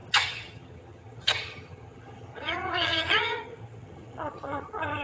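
Rose-ringed parakeet calling: two short sharp squawks about a second apart, then wavering, warbling calls in the second half.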